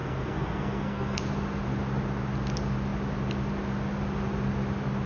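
Steady low hum and hiss of machine noise in the room, with a few faint clicks in the middle.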